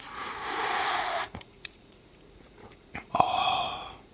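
Noisy slurping sips of a drink from a glass, two long sips with a few small clicks between them.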